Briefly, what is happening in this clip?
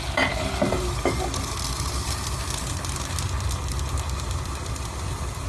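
Shrimp frying in butter in a pan, a steady sizzle.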